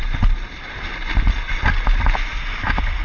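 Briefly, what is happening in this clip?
Snowboard sliding and carving over packed snow: a steady scraping hiss broken by many small knocks and chatter from the board, with wind rumbling on the microphone.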